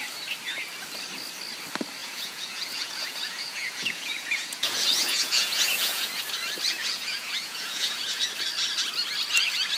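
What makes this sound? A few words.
forest ambience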